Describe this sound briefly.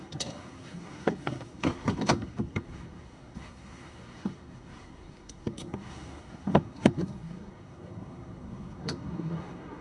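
Irregular clicks and knocks of a metal support strip being refitted under a car's glovebox opening, with hands and a tool working at its fasteners against the plastic dashboard trim.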